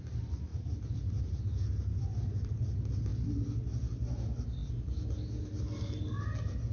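Orange Doms coloured pencil shading lightly on drawing paper: a soft, steady scratching of the pencil lead, over a low steady hum.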